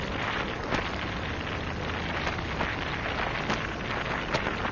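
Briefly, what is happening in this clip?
Wind buffeting the microphone of a camera mounted on a motorcycle riding at highway speed, with the motorcycle's engine running steadily underneath.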